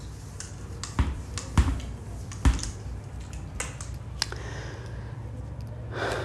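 A cloth duster rubbing across a whiteboard as it is wiped clean, with several sharp clicks and knocks, the loudest about two and a half seconds in.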